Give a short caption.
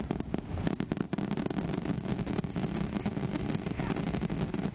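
Mascletà.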